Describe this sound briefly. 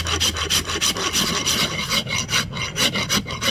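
Steel hand files, flat and round, shaping a Siamese rosewood axe handle.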